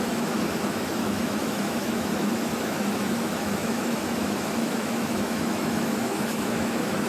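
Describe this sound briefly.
Spray polyurethane foam rig running with a steady, loud rushing hiss and a low hum underneath, as the spray gun jets foam into a wall cavity.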